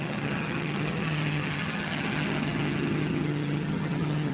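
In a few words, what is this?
engine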